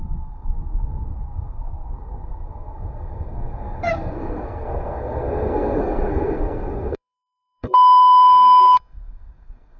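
Double-deck electric train approaching and passing close by, its rumble building over several seconds, with a brief toot about three and a half seconds in. The sound then cuts off to silence and a loud, steady bleep tone sounds for about a second.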